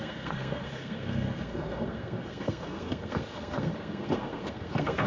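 Light wind and water noise aboard a sailboat, with scattered sharp clicks and knocks of gear being handled in the cockpit, the loudest two close together near the end.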